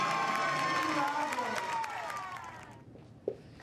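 Audience cheering and whooping at the end of a ballroom dance routine, loud at first and fading away near the end.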